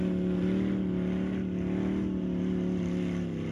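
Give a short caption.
Mud truck engine running hard at high, steady revs.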